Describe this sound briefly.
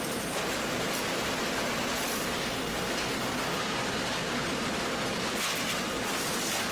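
Two-ram scrap baler running under load as its ejection ram slowly pushes a finished cardboard bale out of the chamber: a steady, loud hydraulic drone with occasional sharp cracks and creaks.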